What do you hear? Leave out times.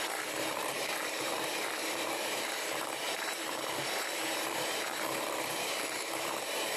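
Electric hand mixer running steadily at speed, its beaters whipping cream, sugar and eggs into a thick batter in a ceramic bowl.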